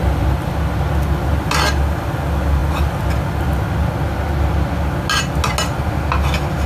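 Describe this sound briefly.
Rice and diced chicken frying in a nonstick pan with a steady sizzle, while a wooden spatula scrapes and taps against the pan.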